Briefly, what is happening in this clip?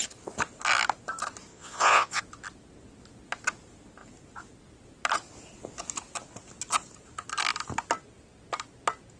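A person handling a 3D-printed airsoft RPG-7 replica: scattered rustling and crunching of clothing and snow, with a few sharp clicks.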